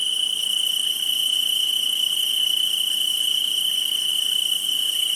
Dadia, Greece, crickets and bushcrickets in grape wineyard
greece, crickets, night
Soufli, Greece